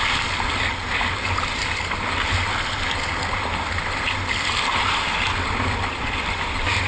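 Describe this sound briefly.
Kayak paddle strokes splashing and water washing against a sit-on-top kayak on choppy sea, swelling and fading with each stroke, over a low steady rumble, with a few light knocks.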